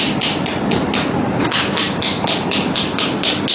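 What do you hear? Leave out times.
Massage therapist's hands tapping rhythmically on a person's head.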